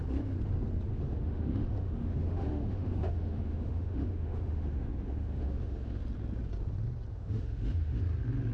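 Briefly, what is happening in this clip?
Yamaha Ténéré 700's parallel-twin engine running under way, its pitch rising and falling as the throttle is worked, with wind buffeting the microphone.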